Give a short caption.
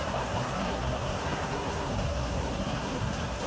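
Steady rush of river water along the hull of a moving paddle steamer, with a low rumble underneath.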